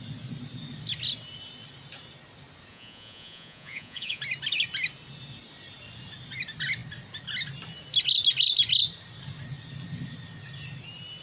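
Sooty-headed bulbuls chirping in quick runs of short calls, the loudest run about three-quarters of the way through, over a faint steady background rumble.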